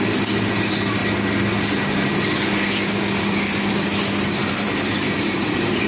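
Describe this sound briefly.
Automatic flatbread production line running: a steady machine hum from its motors and conveyor belts, with a constant high-pitched whine and a few light clicks now and then.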